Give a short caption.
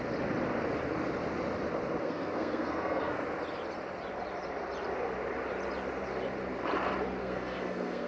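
Diesel locomotive drawing a passenger train slowly into a station.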